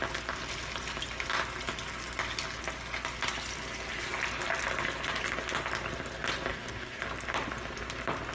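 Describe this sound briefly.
Marinated chicken lollipops deep-frying in hot oil in a small pot: a steady sizzle dotted with frequent sharp crackles and pops.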